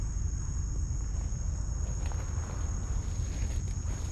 Soundscape of the late evening on Caqalai Island (pronounced Thangalai). Off season. About 10 people on the island and them either already asleep or being quiet. Sound of waves from nearby beach. Click and Crack sounds from twigs and branches. Various Insects. The squeaky and croaky calls from the canopy are from Pacific Reef Herons (Egretta sacra) at their night time or high-tide roost. Dummy head microphone placed in an area covered with trees and lush undergrowth. Mic facing south west. Recorded with a Sound Devices 702 field recorder and a modified Crown - SASS setup incorporating two Sennheiser mkh 20 microphones.